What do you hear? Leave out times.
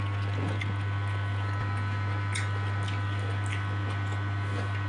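A person chewing a mouthful of instant noodles and tomato close to a clip-on microphone: a few scattered wet mouth clicks and smacks.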